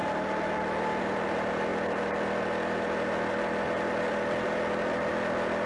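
Four-stroke motorized bicycle engine running at a steady pitch under way on the road.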